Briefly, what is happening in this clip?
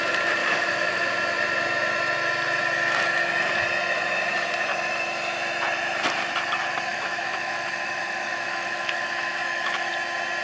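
Small electric blower motor whining steadily, drawing air through a charcoal gasifier to get it burning and making gas. A few sharp clicks and clatters come from charcoal and the gasifier's metal lid being handled.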